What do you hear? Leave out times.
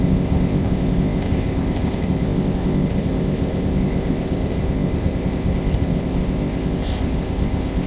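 Inside the cabin of an Airbus A320 taxiing: a steady low rumble from the idling twin jet engines and the rolling wheels, with a constant hum running through it.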